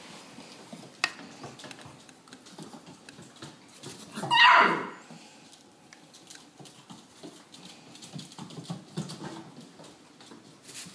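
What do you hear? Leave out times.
Six-week-old vizsla puppies at play.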